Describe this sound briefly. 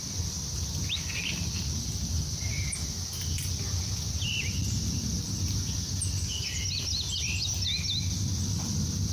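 Small songbirds chirping in short quick runs of notes, with scattered single calls, over a steady high-pitched drone of insects and a low rumble.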